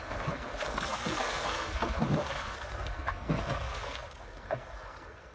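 Lake water churning and lapping around a swimmer who has just gone in, with a few small splashes and drips. It slowly dies down as he surfaces.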